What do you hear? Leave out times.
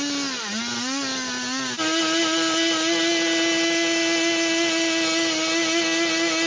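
Small Stihl MS 170 chainsaw, running an aftermarket replacement engine, carving yellow pine. Its engine note dips and recovers again and again as the chain bites into the cuts.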